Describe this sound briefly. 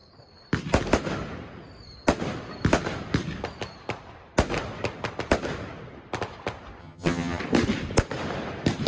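Consumer firework cake batteries firing: volleys of sharp bangs in quick clusters, each trailing off in a crackle, with short lulls between them. One battery, the Argento Carolus, ends and the next.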